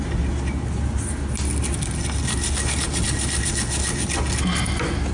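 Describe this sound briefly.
Small wire brush scrubbing corrosion off a corroded, broken spade terminal on the espresso machine's heating element, in quick back-and-forth strokes.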